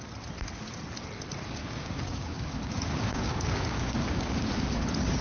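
Steady rain falling on pavement and street, gradually getting louder, with the patter of drops and two sharp clicks, about half a second in and about three seconds in.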